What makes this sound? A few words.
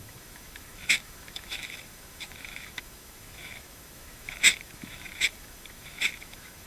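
underwater clicks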